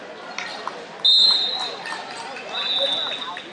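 A referee's whistle blown in a wrestling hall: a sharp, loud blast about a second in, then a fainter, longer blast about two and a half seconds in, over background shouting and voices.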